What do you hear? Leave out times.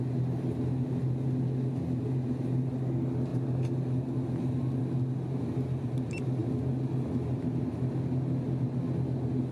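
ATR 42-600 turboprop engines and propellers heard from inside the cabin while the aircraft taxis. It is a steady, even drone with a strong low hum that does not rise or fall.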